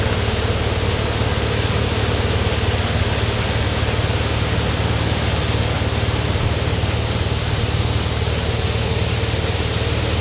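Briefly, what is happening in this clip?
MasterCraft towboat's inboard engine running steadily at towing speed as a low drone, under a loud rush of wind on the microphone and churning wake water.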